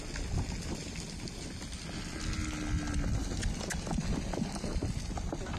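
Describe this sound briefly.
Hooves of a horse and a small group of calves walking over a dirt corral: scattered soft footfalls and knocks.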